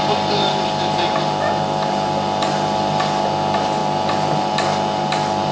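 Orion AR205 Orionette valve radio being tuned between stations: steady hiss and hum from its speaker, with a few sharp crackles in the second half, the loudest two close together about five seconds in.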